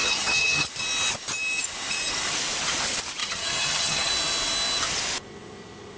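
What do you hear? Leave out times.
CNC milling machine cutting a metal part: a steady hiss of coolant spray with a high-pitched whine that pulses on and off in short beeps, and scattered sharp clicks.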